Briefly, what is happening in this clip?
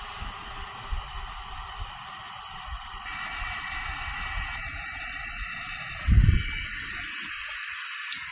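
Electric heat gun running, a steady hiss of its fan and hot air blowing into a small pan to melt candle wax.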